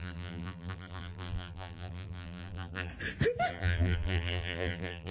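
A person laughing in quick breathy pulses, which grow louder and more voiced about three seconds in.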